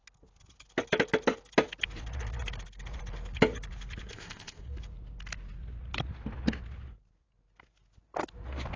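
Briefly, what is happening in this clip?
Wrenches clinking and scraping against bolts and metal brackets as bolts are tightened in a backhoe's engine bay, with many sharp irregular clinks.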